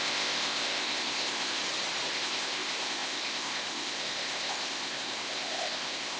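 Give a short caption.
Waterfall cascade pouring into a plunge pool, a steady rushing hiss of falling water.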